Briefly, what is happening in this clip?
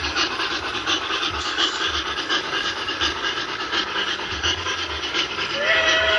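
Model trains running on a layout: a steady rumble with fast, continuous clicking of wheels on the track.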